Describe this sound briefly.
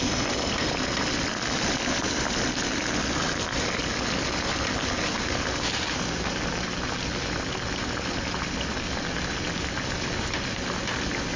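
Water at a full boil in a titanium cup over a burning Super Cat alcohol stove, its ring of jets fed by denatured alcohol. The sound is a faint, steady hiss with scattered small ticks and pops.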